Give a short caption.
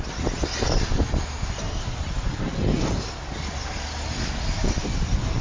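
Radio-controlled 4x4 short course trucks racing on a dirt track, heard under people talking nearby.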